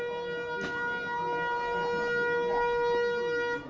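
One long, steady horn blast at a single unchanging pitch, cutting off near the end, with faint voices underneath.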